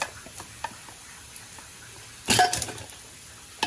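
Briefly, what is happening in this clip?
Aluminium pressure cooker being opened: sharp metal clanks as the lid is twisted loose against the pot.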